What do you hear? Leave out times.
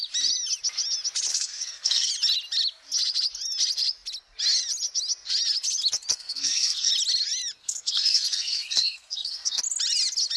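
Sunbird lure call recording, for van Hasselt's sunbird (kolibri ninja) and crimson sunbird (sepah raja): a loud, unbroken stream of high-pitched chirps and fast twittering trills, many calls overlapping, with only a few brief breaks.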